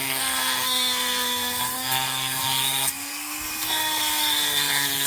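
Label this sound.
rotary tool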